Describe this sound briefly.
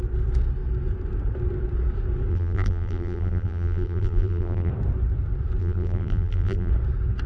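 Wind noise on the microphone of a camera riding on a moving bicycle: a steady low rumble with a faint steady hum and scattered small ticks over it.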